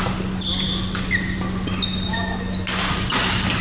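Badminton doubles rally: several sharp racket smacks on the shuttlecock at uneven intervals, with short high squeaks of court shoes on the hall floor, over a steady low hum.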